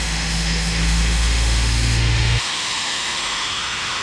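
Angle grinder grinding the tops of a set of clamped steel pieces to even up one that is a little crooked: a steady hiss of the disc on metal. About two and a half seconds in, the lower hum drops away and the grinder runs on more lightly.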